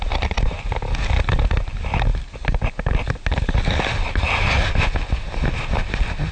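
Rustling and crackling of dry fallen leaves and jacket fabric, with handling rubs on the chest-strapped camera as a wolf shifts on the leaves and is petted. A sharp knock about half a second in.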